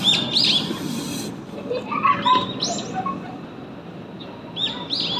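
Small birds chirping: short, arched chirps in quick groups of two or three, heard three times, with some lower calls in between.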